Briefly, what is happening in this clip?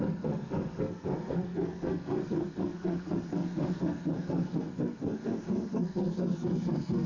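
Steam tank locomotive working a train, chuffing in an even rhythm of exhaust beats with steam hissing.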